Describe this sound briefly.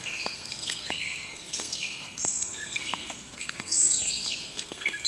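Several wild birds chirping and singing over one another without a break.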